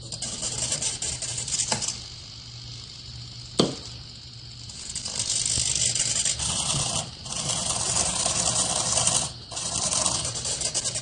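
A useless box working: its small motor whirs in several stretches of a second or two as the arm and lid move to flip back the toggle switch, with clicks and clacks of the switch and lid, the sharpest about three and a half seconds in.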